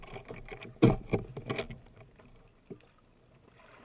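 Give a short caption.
Muffled underwater handling noise on a camera in a waterproof housing: faint scattered clicks.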